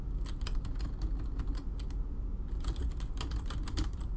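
Computer keyboard keys being typed in two quick runs with a short pause about two seconds in, as a word is deleted and another typed into a spreadsheet formula.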